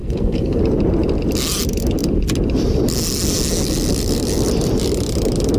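A boat fishing reel's ratchet clicker clicking and buzzing in spells as line is pulled off, the sign of a fish, likely a tope, taking the bait. Heavy wind buffets the microphone throughout, starting abruptly just after the start.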